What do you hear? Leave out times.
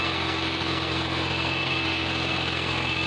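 Engine running steadily at constant revs.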